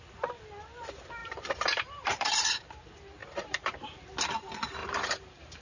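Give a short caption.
Irregular clinks and knocks of small hard objects being handled, like dishes or utensils.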